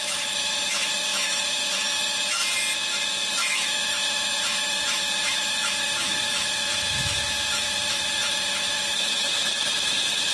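Table saw running, its blade raised to half the thickness of 5/8 plywood and cutting a shallow half-lap kerf as the piece is pushed across. The sound is a steady hum that gets suddenly louder about eight and a half seconds in.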